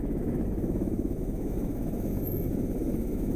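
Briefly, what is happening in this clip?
Helicopter running on the ground at close range, its turbine and rotor making a loud, steady noise with a heavy low rumble that does not change.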